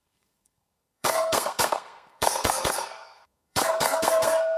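Ruger SR9 9mm pistol fired in three quick strings, about a dozen shots in all, with a metallic ring hanging on after each string.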